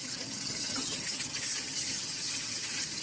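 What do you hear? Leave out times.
Fried rice and fresh spinach sizzling with a steady hiss in a hot non-stick pan as they are stirred with a spatula, with a few light taps and scrapes of the spatula against the pan.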